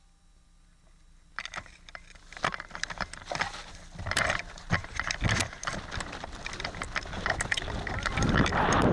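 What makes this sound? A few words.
airsoft gun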